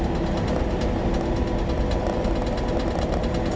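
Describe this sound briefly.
Steady engine and road noise inside a semi-truck's cab while driving, unchanging throughout, with a few constant humming tones over a low rumble.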